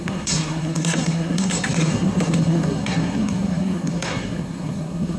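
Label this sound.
balancing apparatus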